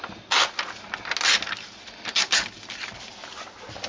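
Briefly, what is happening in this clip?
Paper catalogue being handled, rustling and crinkling in several short bursts.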